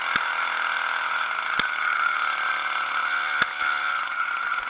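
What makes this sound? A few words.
motorized bicycle engine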